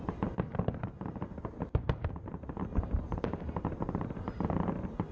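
Aerial fireworks shells bursting in quick, irregular succession: a dense run of bangs and crackles, with one especially sharp bang about one and a half seconds in.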